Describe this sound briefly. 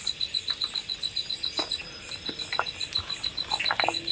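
A night chorus: one high-pitched call pulsing rapidly and without a break.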